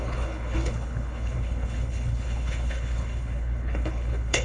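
Ladle stirring sugar syrup in an aluminium pot, with one sharp knock about four and a half seconds in, over a steady low hum.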